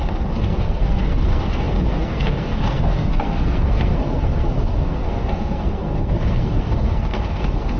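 Bicycle and trailer rolling along the street: a low, steady tyre rumble with wind on the microphone and many small rattles and clicks.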